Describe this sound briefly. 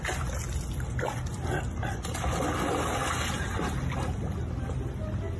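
Water splashing and sloshing as a golden retriever swims in a swimming pool.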